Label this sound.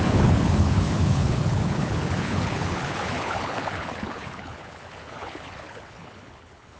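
waves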